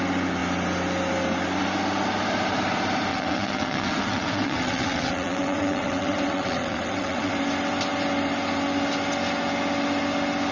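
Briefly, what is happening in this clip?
Tata Hitachi EX110 excavator's diesel engine running steadily as it digs and loads soil.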